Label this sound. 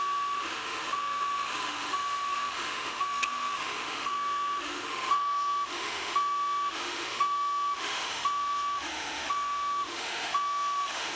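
boom lift alarm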